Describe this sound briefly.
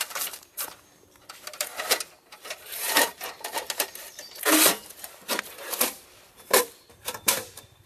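Small folding steel camping stove being unfolded and assembled by hand: thin metal panels, hinges and legs clicking and clanking in many quick, irregular strokes.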